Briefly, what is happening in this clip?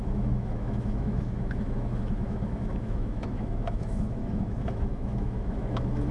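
Jeep Wrangler driving on a rough dirt track, its engine running steadily with scattered clicks and knocks over it.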